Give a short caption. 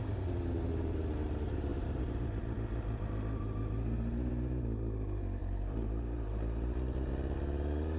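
Kawasaki ZZR600 inline-four motorcycle engine running as the bike pulls away.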